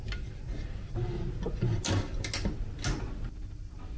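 A few short, sharp clicks: a faint one early, then three louder ones close together a little past halfway, the first of those the loudest.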